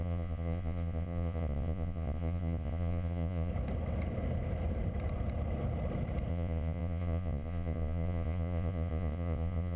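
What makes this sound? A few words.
motorcycle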